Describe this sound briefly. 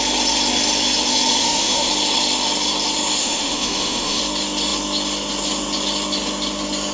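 Rancilio Silvia V3 espresso machine's steam wand wide open with the hot-water switch on.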